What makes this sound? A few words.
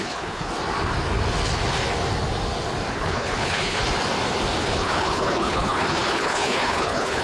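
turboprop aircraft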